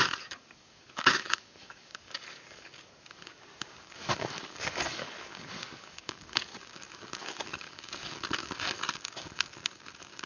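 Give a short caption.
Crinkling and crackling with frequent sharp snaps and clicks, as tinder and kindling are handled to start a campfire.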